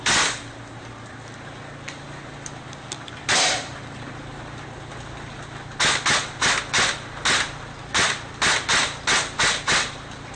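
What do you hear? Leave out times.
Airsoft gun firing close by: sharp single cracks, mostly in quick strings of several shots with short pauses between the strings.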